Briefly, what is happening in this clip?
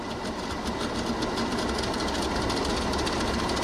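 Automatic car wash machine working over the car, heard from inside the cabin: a loud, steady wash noise.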